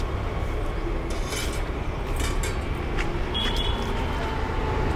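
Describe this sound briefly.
Street ambience: a steady low traffic rumble.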